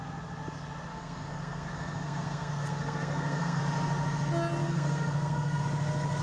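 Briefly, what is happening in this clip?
Colas Rail Class 70 diesel locomotive passing through at speed.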